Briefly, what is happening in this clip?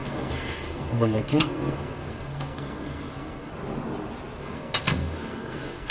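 Wooden cabinet doors on concealed cup hinges being swung and shut against a bookcase frame.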